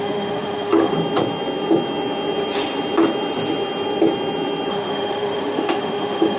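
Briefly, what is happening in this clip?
Pneumatic pressure controller clicking irregularly, about nine sharp clicks in all, as it regulates the vacuum on the altitude encoder and the simulated altitude climbs. A steady electrical hum runs underneath.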